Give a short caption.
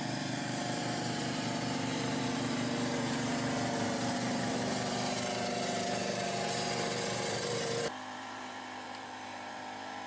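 Small engine of a truck-mounted mosquito fogger running steadily, growing louder as the truck approaches.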